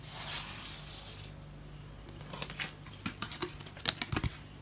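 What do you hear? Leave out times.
Playing cards being slid and handled on a wooden floor.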